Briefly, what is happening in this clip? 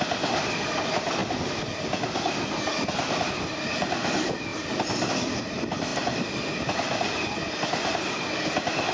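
Freight train passing close by.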